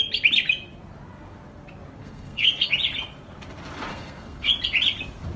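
Zebra finches calling: three short bursts of quick high chirps, about two seconds apart.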